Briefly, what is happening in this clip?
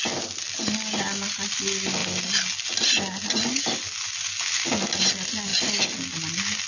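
Vegetables sizzling in hot oil in a pan while a metal spatula stirs them.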